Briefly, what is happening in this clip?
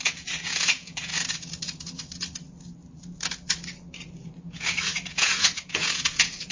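Block of dried baking soda being crushed in the hands and broken with a knife: a dense run of crisp crunching and crumbling.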